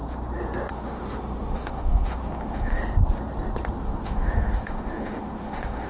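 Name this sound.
footsteps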